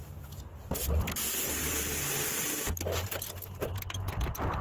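A ratchet snugging down a rear brake caliper's mounting bolts. About a second in comes a loud hiss lasting about a second and a half, then a run of rapid clicking and mechanical whirring.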